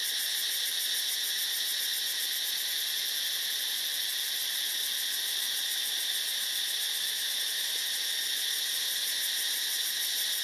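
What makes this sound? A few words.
insects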